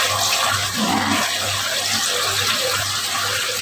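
Coconut cream being poured from a bowl into a pot of simmering vegetables: a soft, steady pouring of liquid. There is a short knock near the end.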